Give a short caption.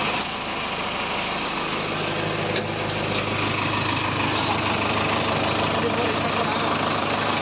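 JCB 3DX backhoe loader's diesel engine idling steadily. The sound changes abruptly several times, getting louder and quieter in steps.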